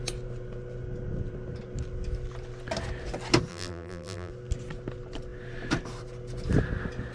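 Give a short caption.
Clicks and clunks of harness buckles and cockpit switches in an Airbus H125 cabin during pre-start checks, over a steady hum.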